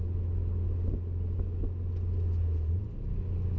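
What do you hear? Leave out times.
Exhaust rumble of a Stage 3 2020 Subaru WRX STI with a turbo-back exhaust, heard inside the cabin while driving: its turbocharged 2.5-litre flat-four makes a steady low drone.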